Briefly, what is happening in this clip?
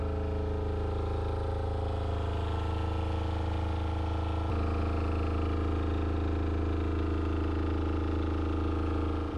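Fischer Panda marine diesel generator running at a steady speed, a constant engine drone.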